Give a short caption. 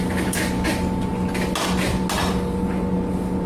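Metal sheet pan and wire rack clattering as they are handled.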